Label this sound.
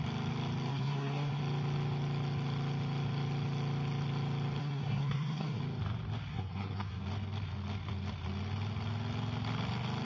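truck engine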